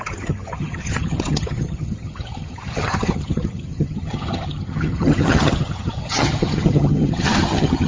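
Shallow floodwater splashing and sloshing as men wade and plunge bamboo polo fish traps into it, in irregular bursts that grow stronger in the second half. Wind rumbles on the microphone.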